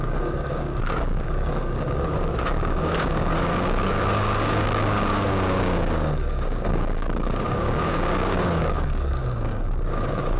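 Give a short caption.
ATV engine running under changing throttle, its pitch rising and falling again and again, over a steady hiss of the front tyre churning and spraying wet mud and water.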